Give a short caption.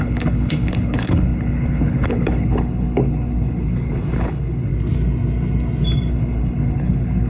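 Handling noise.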